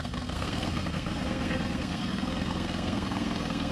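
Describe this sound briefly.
Harley-Davidson V-twin motorcycle engines running loud and low as the bikes ride off.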